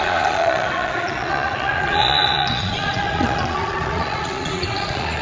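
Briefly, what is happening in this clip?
Indoor basketball game in a large, echoing gym: players and spectators talking and calling out over a basketball being dribbled on the hardwood court.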